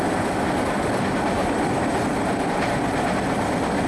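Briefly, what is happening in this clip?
Steady running noise of an MBTA Red Line subway car in motion, heard from inside the car: a continuous rumble of wheels on rail and running gear.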